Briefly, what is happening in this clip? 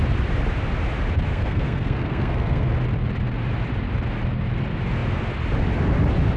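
Wind rumbling and buffeting on an action camera's built-in microphone on a motorcycle at riding speed, with the 1997 Honda VFR750F's V4 engine faintly underneath, its pitch rising and falling with the throttle.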